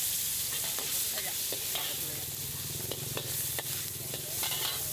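Prawns sizzling in hot oil in a wok, with a metal spatula ticking and scraping against the wok as they are stirred, over a steady low hum.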